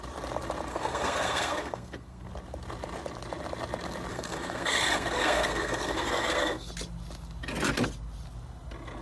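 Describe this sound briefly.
Redcat Gen8 Scout II RC crawler's Hobbywing AXE brushless motor and geared drivetrain whirring in short bursts as the truck crawls over rock, with tyres scraping and a few sharp knocks of the chassis and wheels against stone.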